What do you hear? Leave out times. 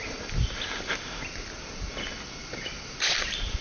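Footsteps of a hiker walking on a concrete forest track, irregular soft thumps over a faint steady forest background.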